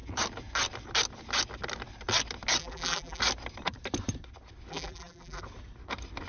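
Socket ratchet clicking in quick repeated strokes, about three a second, as it backs off the 10 mm nuts holding an accelerator pedal assembly to the floor. The nuts are barely more than hand-tight. The clicking stops about four seconds in and the sound falls quieter.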